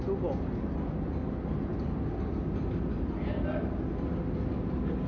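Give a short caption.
Heinrich Lanz steam engine running with a steady low rumble, with brief snatches of voices over it.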